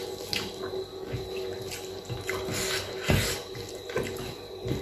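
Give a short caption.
Eating rice and dal by hand: fingers mixing the wet food on a metal plate and chewing, heard as scattered soft wet clicks and squelches over a faint steady hum.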